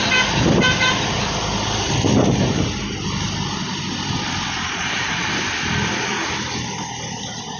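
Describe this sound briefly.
Car driving on a hill road with the window open.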